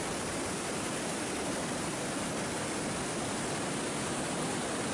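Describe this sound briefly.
Floodwater from a rain-filled lake pouring through open sluice gates into a whitewater channel below: a loud, steady rush of water.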